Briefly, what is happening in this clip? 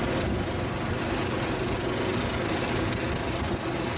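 A 110cc motorcycle riding along at a steady, low speed, its engine a steady drone under a rush of wind and road noise.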